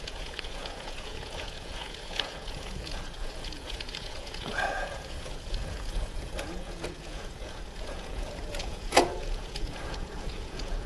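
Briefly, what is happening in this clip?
Gravel bike tyres rolling over a loose gravel road, a steady crackle and crunch of stones under the wheels.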